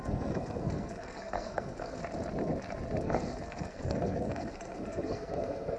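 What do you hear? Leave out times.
Mountain bike rolling down a loose gravel fire road, its tyres crunching and rattling over stones, with wind rushing over the microphone.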